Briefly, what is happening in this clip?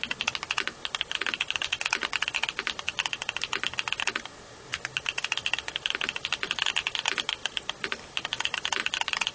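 Fast, continuous typing on a mechanical keyboard fitted with hand-lubed Duhuk Lumia Matcha V4 Pro linear switches, which have LY housings and heavy 62.5 g double-stage springs.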